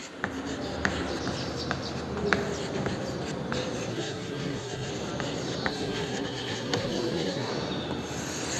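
Chalk writing on a chalkboard: a scratching stroke sound with sharp little taps as the chalk meets the board, starting about half a second in.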